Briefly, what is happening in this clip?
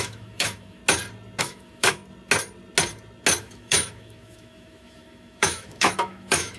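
A 32-ounce hammer repeatedly striking the rusted-out muffler on a Kohler K341 engine to knock it off its exhaust pipe, metal on metal.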